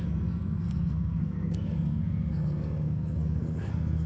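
Steady low rumble of wind buffeting the microphone during a mountain bike ride, with two faint clicks about one and one-and-three-quarter seconds in.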